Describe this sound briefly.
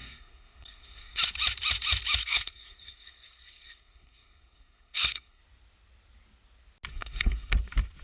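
Airsoft gun fired in a quick burst of about seven shots.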